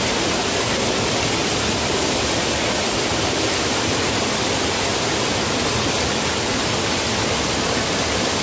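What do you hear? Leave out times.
Waterfall pouring close to the microphone: a loud, steady rush of falling and splashing water.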